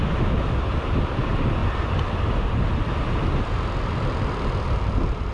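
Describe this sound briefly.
Wind rushing over the camera microphone, with road and tyre noise, from an Onyx CTY2 electric bike riding at speed.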